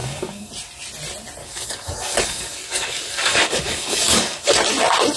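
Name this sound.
gloves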